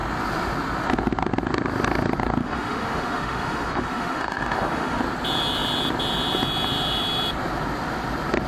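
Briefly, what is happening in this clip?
Wind rushing and buffeting over the camera microphone.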